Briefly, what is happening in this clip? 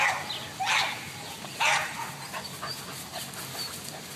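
A puppy giving short barks and yips over and over at irregular intervals.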